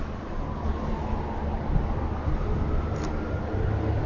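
Downtown street traffic: a steady low rumble of passing vehicles, with a brief click a little after three seconds in.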